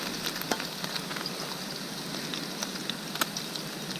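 Hot frying grease crackling and sizzling as it is poured from a stainless frying pan of browned chicken into a small saucepan: a steady soft hiss dotted with irregular sharp ticks.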